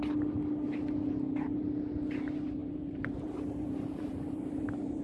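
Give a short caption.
Steady engine drone holding one low pitch, over a rough low rumble, with a few faint light ticks.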